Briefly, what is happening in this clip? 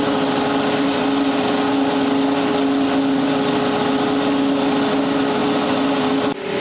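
An engine running steadily at constant speed: an even drone with a steady hum.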